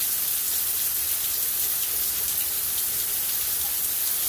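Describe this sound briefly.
Heavy rain falling steadily, pattering on pavement, cars, grass and leaves.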